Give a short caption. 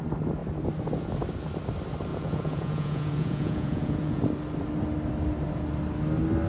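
A small motorboat's engine runs steadily at speed, with water rushing and wind noise on the microphone.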